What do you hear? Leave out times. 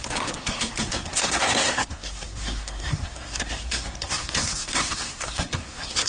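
Thin split-bamboo strips clicking and rattling against a bamboo frame as they are woven in by hand, with a few louder bursts of rattling.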